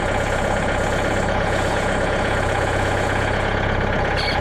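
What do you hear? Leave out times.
Mahindra compact diesel tractor engine running as its front-loader pallet forks push a heavy maple log up wooden ramps onto a sawmill. The engine note stays steady.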